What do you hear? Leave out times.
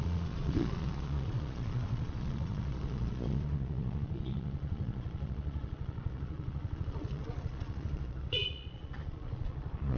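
A motor vehicle engine runs steadily on the move, a continuous low rumble with road and wind noise.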